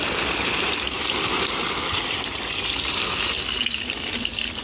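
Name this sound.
watering can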